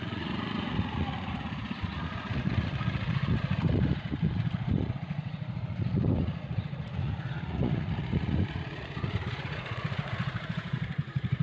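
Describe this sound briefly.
Small commuter motorcycle engine running at low speed as it is ridden slowly in tight circles, the throttle opened in short bursts now and then.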